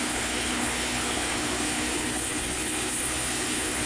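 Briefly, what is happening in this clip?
Wood-Mizer LT35 portable band sawmill running steadily.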